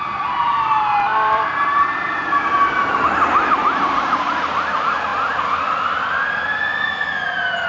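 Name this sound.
siren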